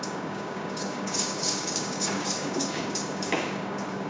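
Kitchen knife slicing an orange and a lemon into wedges on a wooden cutting board: a quick, irregular series of short cuts and taps.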